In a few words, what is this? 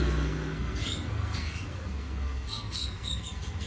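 traffic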